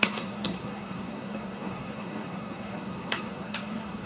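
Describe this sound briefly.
Cards handled and drawn from a deck, with a card laid on a glass tabletop: a few soft clicks and taps.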